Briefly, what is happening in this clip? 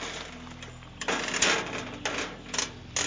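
Stiff wire being wrapped and pulled around a wooden post to tie on a metal sign frame.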